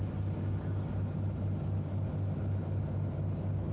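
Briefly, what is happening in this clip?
A fishing boat's engine running steadily under way, a loud low drone with a slight regular pulse, over a hiss of wind and rushing water from the wake.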